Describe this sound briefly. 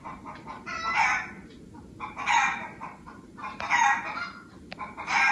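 Chickens clucking, played through a television's speakers.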